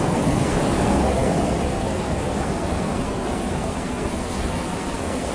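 River water rushing and churning over shallow rapids: a steady noise with no breaks.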